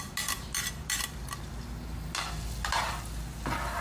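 Metal utensils clinking sharply against a pan and dishes several times, then garlic going into hot oil in a wok and starting to sizzle near the end.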